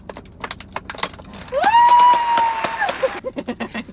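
Stiff clear plastic food packaging being pried open by hand, with a string of crackles and clicks. About halfway through, a loud, high-pitched vocal cry rises, holds for about a second and a half, then drops away.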